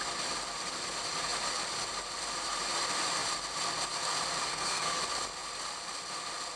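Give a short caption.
Wind rushing over a camera sealed in a waterproof case on the hood of a Pontiac Fiero at track speed.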